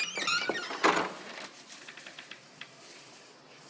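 A door being unlocked and opened: a squeak near the start, a sharper knock about a second in, then a few faint clicks.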